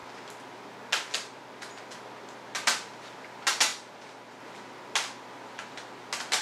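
Sharp clicks and clacks of hard objects being handled, about nine in all, several in quick pairs. They sound over the steady hum of an air conditioner and fan.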